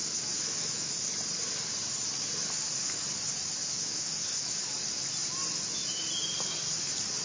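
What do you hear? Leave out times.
Insects droning steadily at a high pitch, with a few faint bird chirps.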